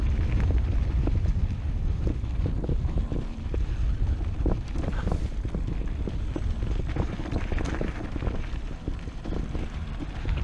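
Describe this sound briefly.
Wind rushing over the microphone of a moving electric mountain bike, with many short knocks and rattles as it rides over a rough dirt track.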